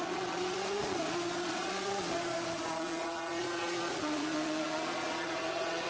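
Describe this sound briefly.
BMW E36 M3 hillclimb car's S54 straight-six at high revs.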